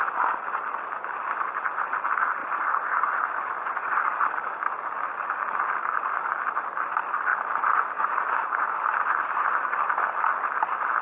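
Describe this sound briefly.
Mountain bike riding over a snow-covered trail: tyres rolling and crunching through snow in a steady hiss, with frequent sharp clicks and rattles from the bike over the bumps.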